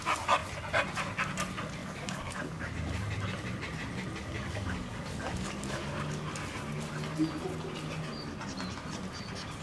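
Adult pit bull panting steadily, in quick breaths.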